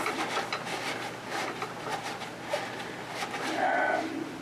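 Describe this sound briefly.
Cloth shop rag rubbing and wiping over the grimy metal of a vintage sewing machine, faint and scratchy.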